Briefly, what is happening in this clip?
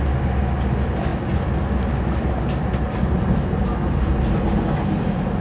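Passenger train running at speed, heard from inside the carriage: a steady low rumble of the wheels on the track.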